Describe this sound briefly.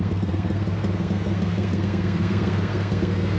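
Big-bore Yamaha Y15ZR single-cylinder four-stroke engine, built with a 65 mm block and a 4 mm stroker crank, running loud and steady on a dyno through a Rob1 exhaust.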